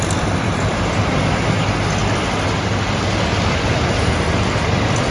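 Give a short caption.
Steady low rumble of road traffic, an even drone without distinct passes.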